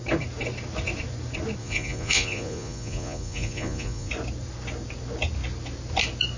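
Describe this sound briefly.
Large tailor's shears cutting through coat fabric on a cutting table: a run of small, quiet snips and clicks of the blades.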